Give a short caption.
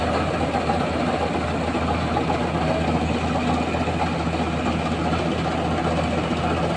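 Diesel engine of a self-propelled rice combine harvester running steadily while it cuts and threshes paddy. A constant low engine drone sits under a steady mechanical rush from the working machinery.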